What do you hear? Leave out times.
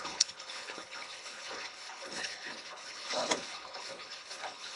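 Water sloshing and lapping against the side of a fishing boat.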